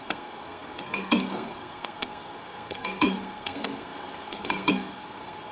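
Computer mouse clicking in short quick clusters, each cluster with one heavier click, over a faint steady electrical hum.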